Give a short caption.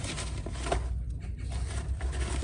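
Metal camping-stove parts knocking and clinking as they are handled and packed, with scraping and rustling in between as a fabric storage bag is handled.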